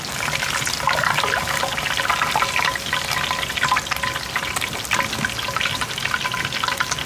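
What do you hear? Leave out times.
Breaded veal chop deep-frying in hot peanut oil.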